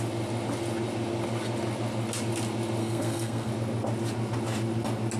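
Steady low machine hum in a small room, with a few short clicks.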